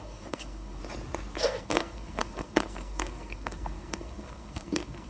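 Close-up mouth sounds of biting into and chewing a chocolate-coated Magnum ice cream bar: the hard chocolate shell cracks in a series of short, sharp, scattered crunches.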